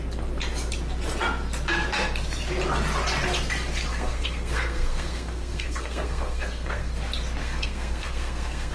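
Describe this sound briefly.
Fingers squishing and pressing soup-soaked rice on a plastic plate while eating by hand, with scattered small clicks and wet ticks, over a steady low hum.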